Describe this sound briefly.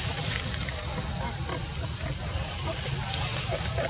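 Steady, high-pitched chirring of insects in the surrounding trees, with a few faint ticks or rustles over it.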